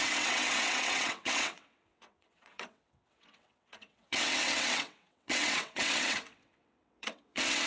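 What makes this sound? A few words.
impact wrench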